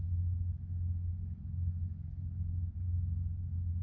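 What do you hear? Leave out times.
A steady low rumble that wavers slightly in level.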